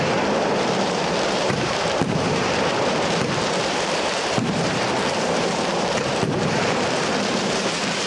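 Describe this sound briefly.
Aerial firework shells bursting in a professional display.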